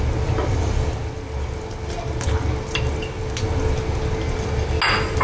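Wooden chopsticks working in a pot of simmering soup of vegetables and meat, with light clicks and one sharp knock against the pot about four and a half seconds in, followed by two softer knocks. A steady low hum runs underneath.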